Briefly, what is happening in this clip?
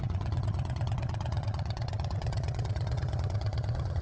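2011 Harley-Davidson Fat Boy's 96-cubic-inch V-twin idling through Vance & Hines slash-cut exhaust, with a steady loping beat.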